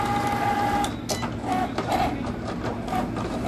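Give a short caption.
Cricut cutting machine running a cut: its carriage motors whir and whine in shifting spurts.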